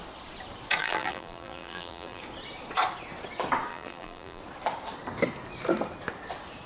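A run of short, sharp knocks and clatters at irregular moments, the sharpest about two and a half seconds in, over a quiet outdoor background.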